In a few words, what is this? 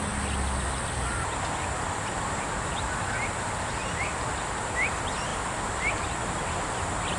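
bird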